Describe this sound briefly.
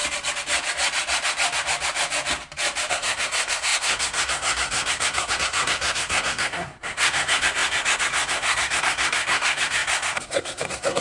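Wood being worked down by hand with an abrasive (sandpaper or file), in rapid back-and-forth strokes during a mandolin restoration.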